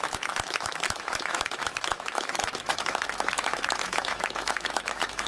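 Crowd applauding: many separate hand claps, no words.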